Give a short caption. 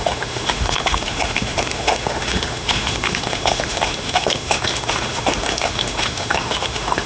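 Two dogs eating shredded chicken, egg and bell pepper from wooden bowls close to a microphone: irregular wet chewing, smacking and licking clicks, with an occasional knock of snout or tongue against the bowl.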